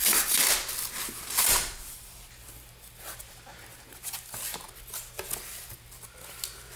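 Tape ripped off a cardboard box, with two loud tears about a half and one and a half seconds in. Quieter rustling and cardboard handling follow as the box is opened.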